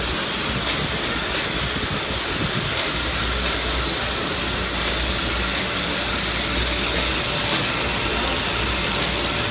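Automatic cotton bud making machine running at speed: a steady mechanical whirr over a low hum, with a faint click about once a second.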